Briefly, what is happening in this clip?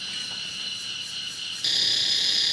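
Cicadas droning in a steady, dense, high-pitched buzz.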